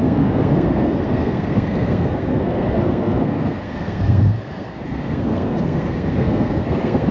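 Wind noise on the microphone of a paraglider in flight: a steady rushing roar of airflow, with one louder low buffeting thump a little past the middle. A faint, steady high-pitched tone sits under the wind.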